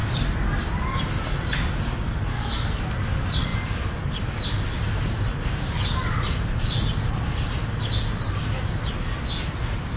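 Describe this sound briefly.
Small birds chirping faintly.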